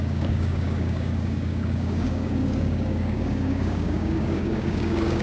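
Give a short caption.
Motorboat engine running under way, with water rushing and spraying past the hull and wind on the microphone.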